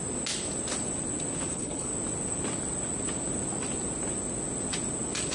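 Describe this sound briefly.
A steady, high-pitched chorus of insects droning without a break. A few sharp clicks or snaps cut through it.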